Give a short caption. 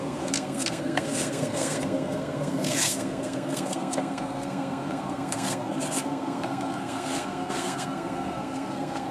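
Knocks, clicks and scraping as a sheet of wood is handled and laid onto a laser cutter's honeycomb bed, over a steady machine hum.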